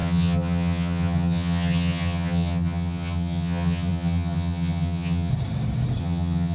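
Tap water running steadily into a stainless steel kitchen sink.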